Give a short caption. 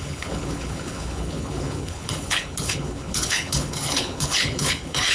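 Sambal of chillies and tomato sizzling in oil in a frying pan on a gas stove.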